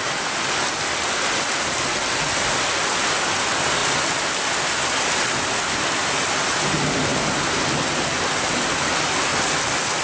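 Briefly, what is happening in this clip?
Heavy rain pouring steadily.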